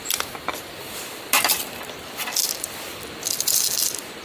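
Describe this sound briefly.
Scattered light clicks and knocks of camp gear being handled.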